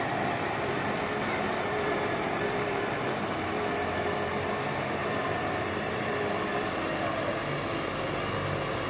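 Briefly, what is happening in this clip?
John Deere 595D wheeled excavator's diesel engine running continuously, its pitch wavering up and down as it works.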